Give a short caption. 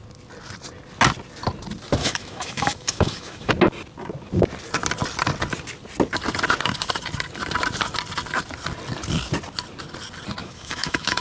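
Hand brush scrubbing grime off an electric motor's rotor in a plastic tub.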